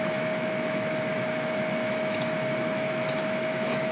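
Steady background hiss from the recording's microphone, with a faint steady tone running through it and a few faint clicks.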